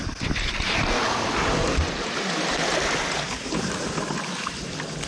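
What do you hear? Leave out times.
Shallow seawater lapping and splashing around a camera held at the water's surface, with wind buffeting the microphone as a low rumble and a few small knocks.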